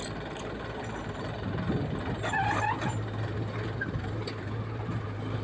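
Mahindra Arjun tractor's diesel engine running steadily with a low hum as it pulls a tipping trolley, with a brief louder, higher-pitched sound about two and a half seconds in.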